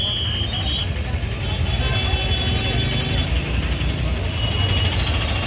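Road traffic: a steady low rumble of vehicle engines, with a brief high steady tone in the first second and voices in the background.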